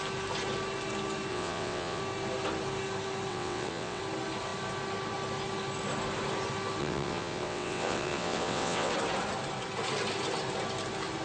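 High-reach demolition excavator at work: its diesel engine and hydraulics run steadily under a constant hum, with crunching and cracking as the crusher jaws bite into the building's concrete.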